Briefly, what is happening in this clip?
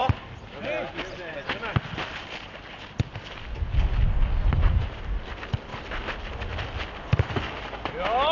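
Futnet (nohejbal) ball being kicked and headed back and forth over the net: scattered sharp, short thuds of foot and head on the ball, with shouted calls from the players.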